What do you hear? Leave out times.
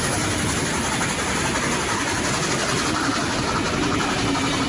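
Steam locomotive 3526 hauling a heritage passenger train along the line.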